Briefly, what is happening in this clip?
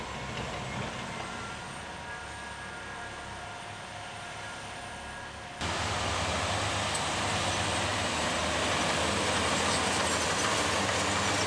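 Diesel engines of a Caterpillar 345B excavator and a Cat 725 articulated dump truck running during loading.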